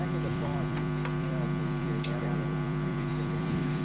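Steady electrical mains hum with a stack of overtones on the broadcast audio, with two faint sharp clicks about a second and two seconds in.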